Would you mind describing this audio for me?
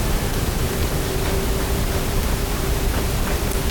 Soundscapes > Urban
2025 08 30 07h23 Gergueil Rue du millieu-D104 - Zoom H2n MS 150
Subject : Recording the church bells. Hoping to get a single hit at 07h30. However the bell only rings at 7am 12:00 and 7pm. Date YMD : 2025 August 30, 07h23. Location : Gergueil 21410 Bourgogne-Franche-Comté Côte-d'Or France. Hardware : Zoom H2n in MS 150° mode. Weather : Processing : Trimmed and normalised in Audacity.
MS-150, field-recording, Gergueil, 21410, Cote-dor, France, MS, country-side, Zoom, H2n, ambience, rural, Tascam